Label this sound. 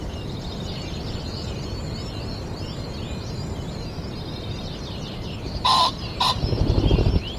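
pheasant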